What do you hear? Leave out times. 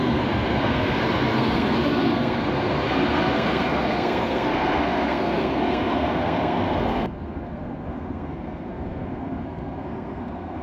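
Electric multiple-unit trains in an underground station.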